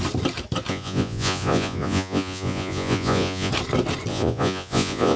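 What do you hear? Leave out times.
Pestle pounding and grinding garlic and shallots in a mortar, a rapid irregular run of knocks and scrapes, with a knife tapping on a wooden cutting board as vegetables are sliced.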